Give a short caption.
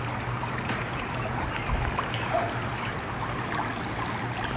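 Shallow creek water running over stones, a steady babble, with scattered light clicks now and then.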